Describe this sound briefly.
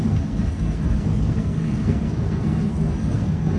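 Ride noise inside a moving R46 subway car: a steady low rumble of the train running.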